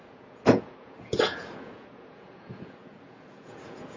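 Two short, sharp knocks about two-thirds of a second apart, from a small bottle and cleaning things being handled on a tabletop, then only faint handling sounds.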